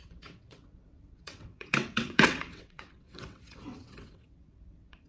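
Red packaging of a Jolochip being torn and crinkled open by hand: a run of short rustles and rips, loudest about two seconds in, then fading.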